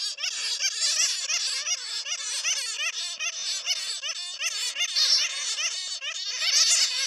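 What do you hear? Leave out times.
Many bats squeaking and chattering together in a dense, continuous chorus of high chirps, recorded from bats caught in a net.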